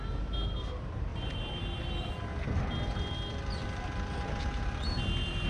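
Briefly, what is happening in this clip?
Steady low rumble of vehicle engines.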